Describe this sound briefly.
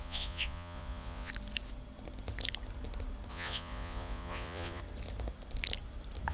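Fingernails tapping quickly and irregularly on a hard floor, a dense stream of sharp clicks, mixed with close-miked wet mouth sounds.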